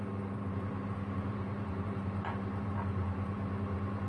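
A wok of red curry paste and milk cooking over an electric hob: a steady low hum with a faint hiss, and one sharp knock about two and a half seconds in, as of a utensil against the pan, with a lighter tap just after.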